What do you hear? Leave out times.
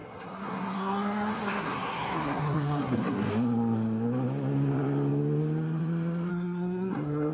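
Rally cars, including a Hyundai i20 and a Ford Fiesta, accelerating hard past one after another. Each engine climbs in pitch through the gears and drops back at each upshift, and the sound fades briefly between cars.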